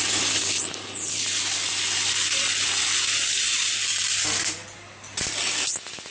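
Robotic arc welding on Yaskawa welding robots: a steady, harsh crackle of the welding arc and spatter. The arc cuts out for about half a second a little past the middle, then strikes again with a click and carries on.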